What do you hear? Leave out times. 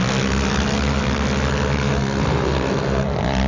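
Several racing quad bikes (ATVs) running hard on an ice track, their engines revving with pitch rising and falling through gear changes and throttle.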